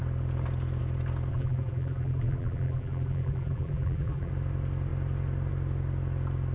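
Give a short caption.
Subaru WRX STI's turbocharged flat-four engine running at low, steady revs on a slow drive, heard from inside the cabin.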